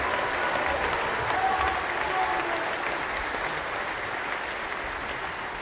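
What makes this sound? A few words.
applause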